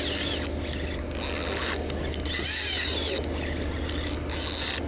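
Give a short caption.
Large saltwater spinning reel being cranked, its rotor and line giving bursts of hissing, rubbing noise over a steady low hum.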